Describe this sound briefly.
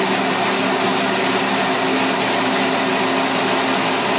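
Steady hiss of a lampworking bench torch's flame as glass is melted in it.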